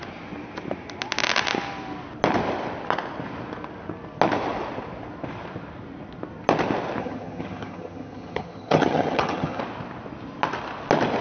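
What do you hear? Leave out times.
Fireworks going off: about twenty sharp bangs at irregular intervals, mixed with longer hissing, crackling bursts.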